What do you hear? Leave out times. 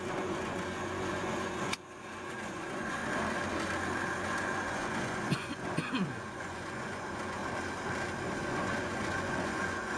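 Wellsaw Model 8 horizontal band saw running, its blade cutting down through a block of wood: a steady mechanical hum with a high whine that slowly sinks in pitch.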